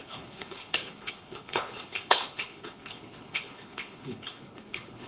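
Metal spoon clinking and scraping against a stainless steel bowl while eating, a dozen or so sharp, irregular clinks.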